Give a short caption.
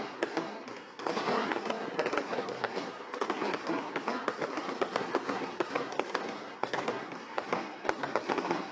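Fireworks display.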